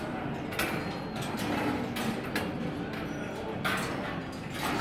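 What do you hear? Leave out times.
Balls rolling and clacking along the metal wire tracks of a large rolling-ball sculpture. Scattered sharp clicks and knocks over steady background noise, becoming a denser clatter late on.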